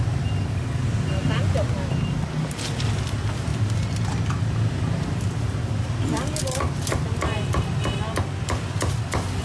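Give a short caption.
Meat cleaver chopping roast pork on a thick round wooden chopping block.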